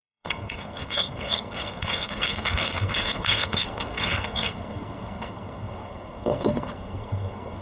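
Small plastic spatula stirring and scraping wetted Konapun powder around a tiny glass bowl: a quick, scratchy scraping with one sharp click about three and a half seconds in. A couple of light knocks follow a little later.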